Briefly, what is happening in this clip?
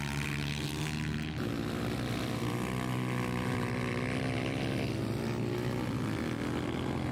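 Small single-cylinder four-stroke pit bike engines running on a dirt track, revving up and down as the bikes ride past, with the sound changing abruptly a few times.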